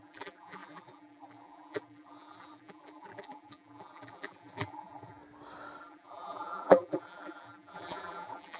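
Small plastic clicks and handling noise as an SD card is pushed into a Nikon Coolpix S5200 compact camera and the camera is handled, with a sharper click about six and a half seconds in and soft rubbing later on. A faint steady hum sits underneath.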